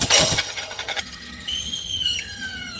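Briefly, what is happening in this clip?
Guided-bend tester's ram forcing a welded steel test coupon into a U for a face bend.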